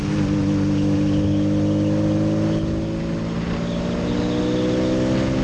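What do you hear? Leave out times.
Lamborghini Diablo SE30's V12 engine accelerating.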